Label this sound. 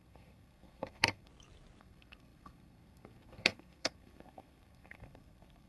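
chocolate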